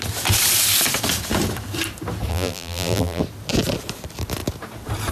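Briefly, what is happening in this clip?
A sheet of paper being folded by hand into an origami shirt.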